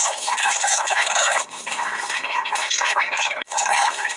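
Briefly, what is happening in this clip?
Aluminium foil crinkling under the hands as a foil-wrapped fish parcel is pressed and folded, with a few sharp crackles, all under a busy chatter of quick squeaky chirps and warbles.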